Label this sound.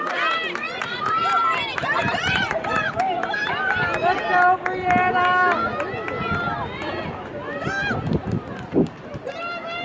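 crowd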